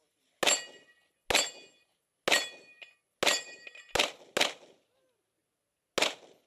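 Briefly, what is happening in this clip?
Open-division competition pistol firing about ten shots, in singles and quick pairs.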